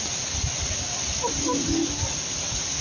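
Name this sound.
chicken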